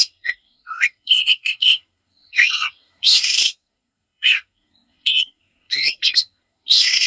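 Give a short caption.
Oriental magpie-robin singing in a fast, varied stream: short whistled notes, many sliding up or down in pitch, alternate with harsh, scratchy rasping phrases.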